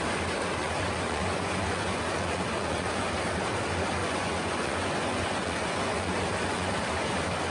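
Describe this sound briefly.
Shallow creek rippling over flat rock ledges: a steady, even rush of running water.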